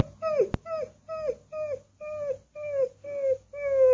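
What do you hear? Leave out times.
Alaskan Malamute puppy howling.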